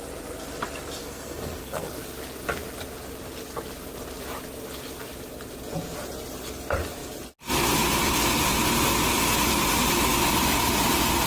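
Water spinach stir-frying in a nonstick wok: a faint sizzle with scattered sharp ticks. About seven and a half seconds in it cuts abruptly to a much louder, steady sizzling hiss.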